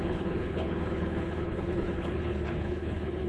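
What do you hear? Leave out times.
Goggomobil's small two-stroke twin engine running steadily as the car drives slowly, heard from inside the cabin: an even, pitched engine note that holds nearly constant.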